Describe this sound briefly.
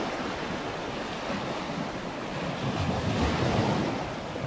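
Small sea waves washing onto the shore.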